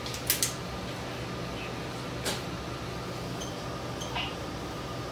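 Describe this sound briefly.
Steady mechanical hum inside a Metra commuter rail coach.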